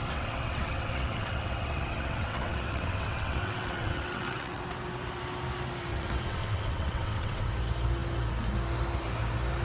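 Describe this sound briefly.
Caterpillar tracked excavator's diesel engine running steadily as it works clearing brush.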